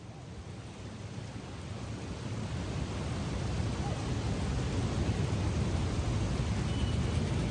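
Rushing water of a waterfall, a steady roar of noise that swells up over the first four seconds or so and then holds steady.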